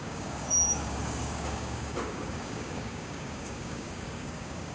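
Steady rumble of distant traffic with wind on the microphone; a deeper rumble swells about a second in, along with a brief high squeal.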